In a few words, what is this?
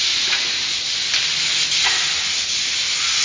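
machine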